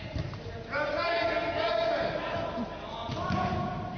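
Young footballers shouting and calling out during a game in an indoor hall, with the thud of a football being kicked about half a second in and again near the end.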